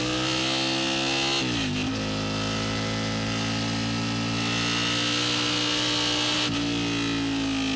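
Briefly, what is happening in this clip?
Aprilia sport bike engine at full throttle from onboard the bike on track: the engine note climbs with revs and falls back sharply at each gearshift, several times over, with a steady rush of wind.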